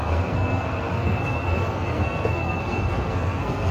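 MTR M-Train (Metro-Cammell EMU) car running, heard from inside the car: a steady low rumble of wheels and running gear, with a thin, steady high-pitched whine over it.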